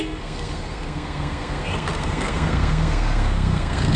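A car horn blast that cuts off just after the start, then road traffic noise with a low engine rumble that grows louder in the second half.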